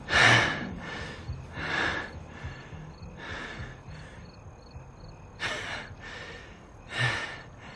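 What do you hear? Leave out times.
A man breathing forcefully in and out: about a dozen short, hissy breaths with gaps between them, over a faint steady high tone.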